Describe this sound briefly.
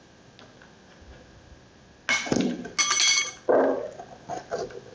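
Sharp, ringing metallic clinks and snips.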